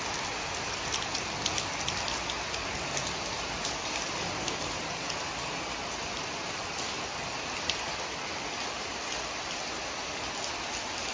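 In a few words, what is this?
rain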